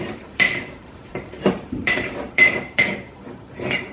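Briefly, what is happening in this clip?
Metal spoon clinking and scraping against the inside of a glass pint jar while sourdough starter is scooped out.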